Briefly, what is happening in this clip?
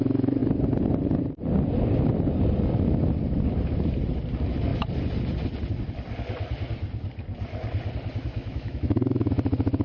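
Motorcycle engine running under load while the bike is ridden over a rough gravel track.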